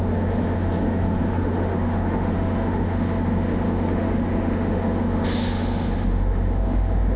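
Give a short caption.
MBTA commuter rail train's diesel idling while stopped at the platform: a steady low hum that holds one pitch and level throughout.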